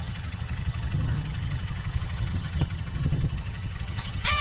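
Honda CRF150L's single-cylinder four-stroke engine idling with a steady low, rapid pulse while the bike is swung round in place at walking pace.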